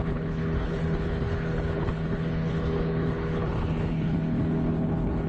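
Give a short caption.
Glastron speedboat's engine running at speed, a steady drone with wind on the microphone.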